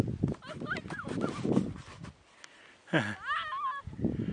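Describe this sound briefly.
People laughing.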